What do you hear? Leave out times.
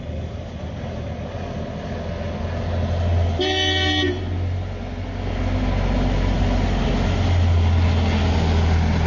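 Passing road vehicles.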